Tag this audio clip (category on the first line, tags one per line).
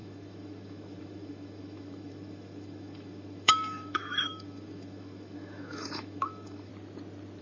Sound effects > Human sounds and actions
food
soup
eating